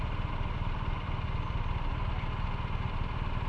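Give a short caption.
Motorcycle engine idling steadily while stopped in traffic.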